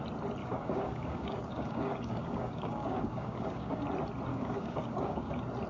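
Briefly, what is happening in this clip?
GE dishwasher washing: water spraying and sloshing inside the tub.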